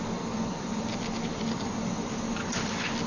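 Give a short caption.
Crab roast frying in a stainless steel pan.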